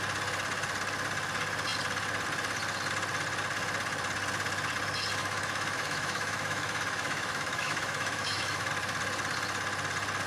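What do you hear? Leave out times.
Steady mechanical running noise, unchanging in level and pitch.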